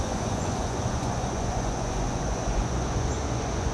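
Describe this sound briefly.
Steady outdoor background: a high, even insect buzz over a low rumble.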